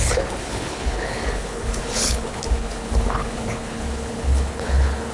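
Soft food-handling sounds: a wooden spoon scraping a metal bowl at the start, then quiet squishing and light knocks as a pepper-crust paste is pressed by hand onto a steak on a wire rack. A faint steady hum runs underneath.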